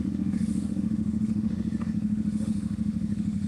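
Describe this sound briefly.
Motorcycle engine idling steadily with an even, rapid pulse, with a few faint clatters over it.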